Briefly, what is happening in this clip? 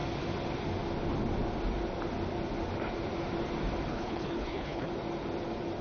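Small desktop laminator's roller motor running with a steady hum as a sheet feeds through the heated rollers.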